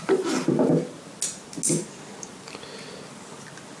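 Handling noise from a white plastic Apple AirPort Express and its wrapping being picked up and turned in the hand: a short soft rustle, then two sharp clicks about half a second apart.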